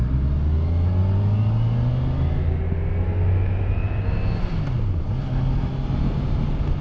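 Kawasaki Ninja 1000SX's inline four-cylinder engine accelerating away from a stop, its pitch rising for about four seconds. About five seconds in the pitch drops briefly at an upshift, then the engine pulls on steadily in the next gear.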